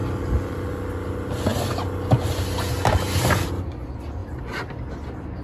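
Keurig K-Latte coffee maker humming steadily, with a hiss and a few sharp clicks over it. The hum and hiss cut off about four seconds in.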